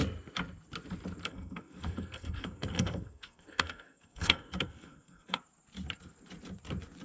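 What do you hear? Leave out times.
Irregular small clicks, taps and scrapes of a screwdriver and hands working the screws and plastic housing of a Freightliner turn signal switch on the steering column.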